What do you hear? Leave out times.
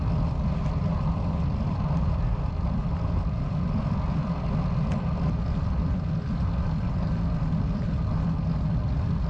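Steady, low wind rumble on a handlebar-mounted camera's microphone while riding a road bike on asphalt.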